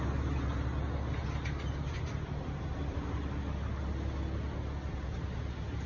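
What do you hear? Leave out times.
Semi-truck diesel engine running with a steady low rumble, heard from the cab.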